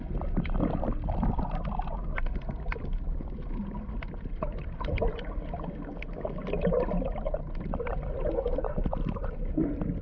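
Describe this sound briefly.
Water sloshing and gurgling against a camera held just under the surface, heard muffled through the water, with scattered sharp clicks and knocks.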